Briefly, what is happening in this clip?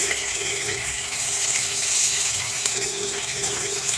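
Tilapia pieces shallow-frying in hot cooking oil in a nonstick pan.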